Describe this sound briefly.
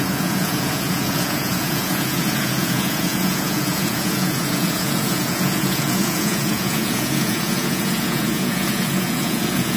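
Extractor fan built into a Miele induction cooktop running steadily, with the hiss of meat frying in the pan.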